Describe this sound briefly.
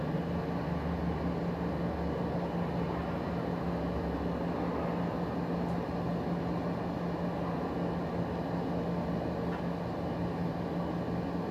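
A machine running steadily: an even low hum over a constant hiss, with no change in level.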